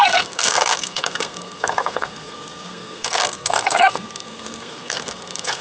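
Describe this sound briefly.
Hand disassembly of an angle grinder: irregular clicks, taps and scratchy rattles as its plastic housing and metal parts are handled and worked with a screwdriver.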